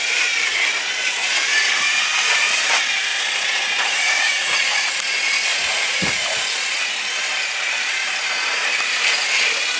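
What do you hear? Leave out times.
Battery-powered Fisher-Price TrackMaster Thomas toy engine running along plastic track: the steady high whirr of its small electric motor and gears.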